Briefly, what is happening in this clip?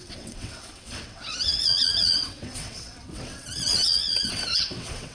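Newborn Yorkshire terrier puppy crying in high, wavering squeals while being rubbed in a towel.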